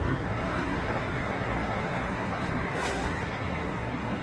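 Steady rumble of city street traffic, with a brief hiss about three seconds in.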